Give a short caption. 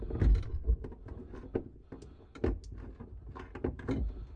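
Irregular clicks and knocks of hand work with a quarter-inch nut driver on the ice maker's bottom mounting screw, inside a freezer compartment.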